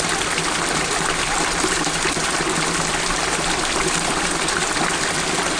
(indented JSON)
{
  "title": "R. da Sra. da Estrela, Portugal - Caminhada PreAmp S4",
  "date": "2020-07-22 17:10:00",
  "description": "Tascam DR-05 - PreAmp - Projeto Abraça a Escola",
  "latitude": "40.25",
  "longitude": "-7.48",
  "altitude": "419",
  "timezone": "Europe/Lisbon"
}